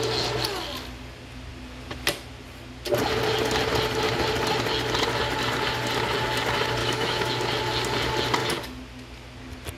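Hobart N50 gear-driven stand mixer running, its flat beater churning stiff cookie dough in the steel bowl: a steady mechanical whir. The sound drops to a quieter hum about a second in, with a sharp click, then comes back loud from about three seconds until near the end, when it drops again.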